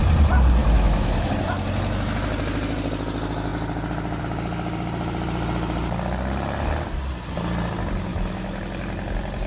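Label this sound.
car engine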